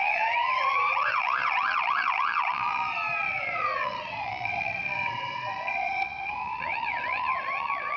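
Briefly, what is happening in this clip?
Several fire engines' sirens sounding together: overlapping slow wails, with stretches of fast yelping sweeps and short alternating two-tone notes.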